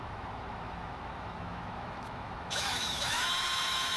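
Power drill with a step bit starting up about two-thirds of the way in, rising briefly in pitch and then running with a steady whine. It is boring out the hole of a small crimp ring terminal to widen it.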